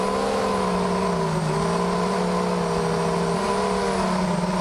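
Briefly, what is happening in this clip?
A 250-size FPV racing quadcopter's brushless motors and propellers whine loudly close to the onboard camera, the pitch rising and falling with throttle.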